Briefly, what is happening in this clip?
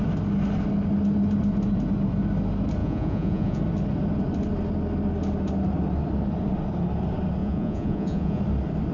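Cabin sound of a Mercedes-Benz Citaro G articulated bus with Voith automatic gearbox under way.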